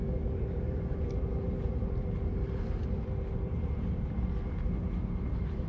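Wind rumbling on an action camera's microphone over a steady hum.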